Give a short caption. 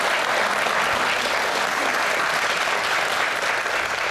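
Audience applauding steadily, many hands clapping together.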